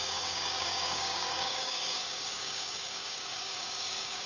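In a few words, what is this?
sanding disc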